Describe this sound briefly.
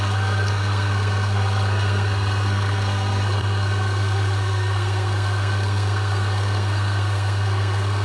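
Electric wood lathe running with a steady motor hum as it spins a pen blank for wet sanding.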